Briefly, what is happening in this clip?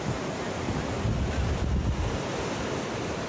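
Ocean surf washing steadily.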